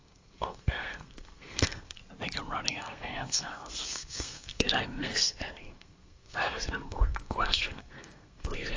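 Close-miked whispering, mixed with ASMR hand sounds: soft movement of hands and fingers near the microphone and several sharp clicks.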